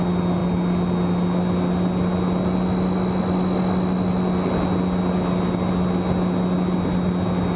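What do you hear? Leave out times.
Electric brushless outrunner motor (3548-09) spinning an APC 14x7 propeller on a foam RC airplane, heard from an onboard camera with heavy wind rush.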